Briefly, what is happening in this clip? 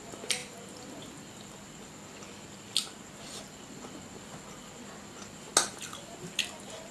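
Eating sounds of a person feeding herself rice and fish curry by hand.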